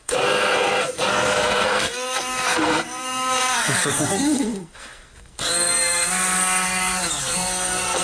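Aicok five-speed hand blender's motor running at high speed, whipping heavy cream in a tall beaker; its whine bends in pitch as the blade works the thickening cream. It stops briefly about four and a half seconds in, then starts again.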